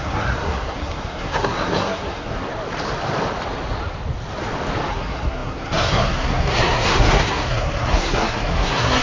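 Small waves lapping and washing up on the sandy shore of Issyk-Kul lake, with wind on the microphone. About five and a half seconds in, the wash turns louder and brighter as the waves break close by.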